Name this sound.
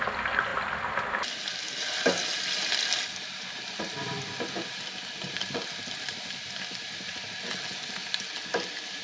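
frying onions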